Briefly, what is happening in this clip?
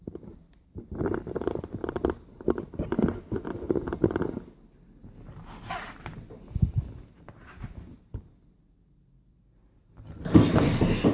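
Handling noise from hands at a workbench.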